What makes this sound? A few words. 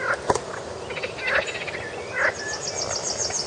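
wetland chorus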